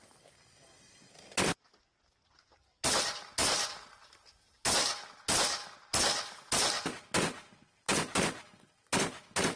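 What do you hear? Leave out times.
Rifle fire from an AR-15, mostly quick pairs of shots, each with a short echo.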